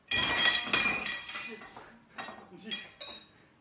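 Tableware being struck and clinking with a ringing tone: one loud strike a moment in, then several fainter ones that die away.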